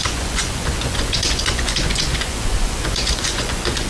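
Computer keyboard typing: quick, irregular key clicks, some in rapid runs.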